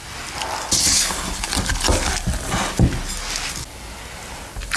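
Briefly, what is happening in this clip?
A wooden spoon stirring raw minced beef and chopped onion in a glass bowl: wet, crackling scraping and squishing.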